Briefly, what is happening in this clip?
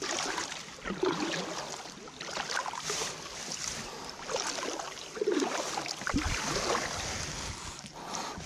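Kayak paddle strokes: a double-bladed paddle dipping and pulling through river water in a steady rhythm, with splashing and dripping at each stroke. A few sharp low thumps.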